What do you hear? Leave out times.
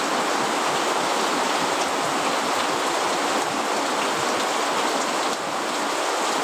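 Steady rain falling on a hard surface: a dense, even hiss of raindrops with no thunder.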